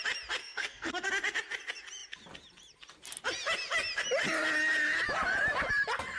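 Laughter in quick repeated 'ha-ha' bursts, a sharp click about three seconds in, then a long drawn-out voice for about two seconds.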